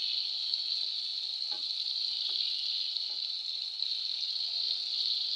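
Fish pieces and masala sizzling steadily in hot oil in an aluminium pot, with a few faint taps of a wooden spatula as they are stirred.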